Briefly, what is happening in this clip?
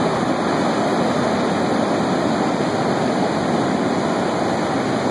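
Heavy ocean surf making a steady, even rush of noise, with no single wave crash standing out.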